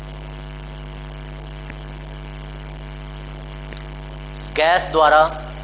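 Steady electrical mains hum, with a short two-syllable burst of a person's voice about five seconds in.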